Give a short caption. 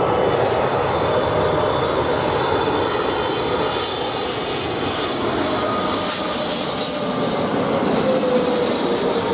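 Twin-engine widebody jet airliner on final approach with its landing gear down, passing low overhead: a loud, steady jet roar with a whine that slowly falls in pitch as it goes by.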